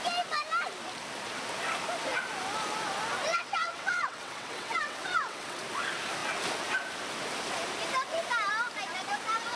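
River in flash flood, the fast floodwater rushing steadily. People's voices calling and talking over it throughout.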